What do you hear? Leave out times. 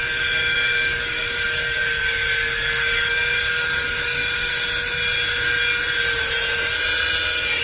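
WLtoys V911 fixed-pitch RC helicopter in flight: a steady, high-pitched whine from its small electric motors and spinning rotors.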